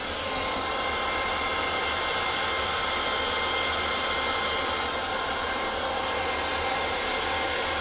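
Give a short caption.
Handheld hair dryer running steadily, a steady whine over the rush of air, its stream blowing wet acrylic paint across a canvas.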